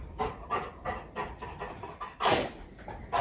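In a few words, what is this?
dog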